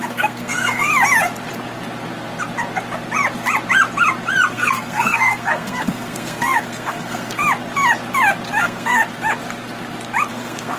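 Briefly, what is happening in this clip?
Puppies whining and yipping in excitement before being fed.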